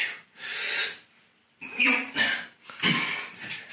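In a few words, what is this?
man's voice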